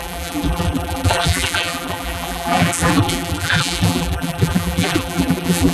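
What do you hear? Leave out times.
Irregular soft taps and rustles as a kitten scrambles and paws at a dangling string toy on a windowsill.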